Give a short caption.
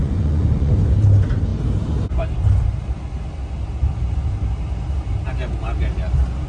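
Road and engine noise inside a moving van's cabin.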